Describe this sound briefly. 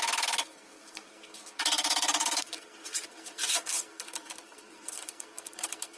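Thin sheet metal being scored and worked with hand tools.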